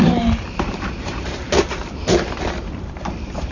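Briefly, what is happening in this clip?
An outdoor garden tap being worked.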